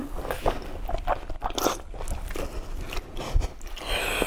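A person biting into and chewing a large blood sausage close to a clip-on microphone: mouth sounds with many short clicks and smacks.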